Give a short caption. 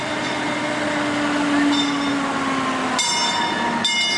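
Farm tour road train, a rubber-tyred tractor dressed as a locomotive, sounding its chord horn in three blasts, the last one longest, while its engine runs closer.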